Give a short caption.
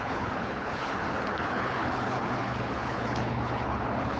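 Street traffic.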